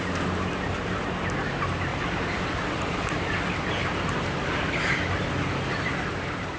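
A large flock of broiler chickens, about four weeks old, packed in a shed: a dense, steady din of clucking and peeping over a steady low hum, fading out near the end.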